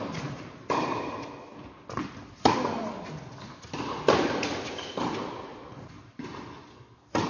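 Tennis ball impacts on racket strings and the hard court: a series of sharp thuds, roughly one a second, each ringing on in the echo of a large indoor tennis hall.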